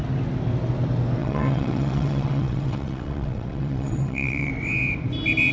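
Street ambience: a steady low engine hum of traffic, with a brief high, wavering whistle-like tone about four seconds in.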